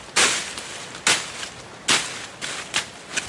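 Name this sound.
machete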